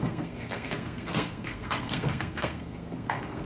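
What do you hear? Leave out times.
Scissors snipping through the clear plastic window of a toy blaster's cardboard box, a run of irregular sharp clicks and crackles of plastic and cardboard.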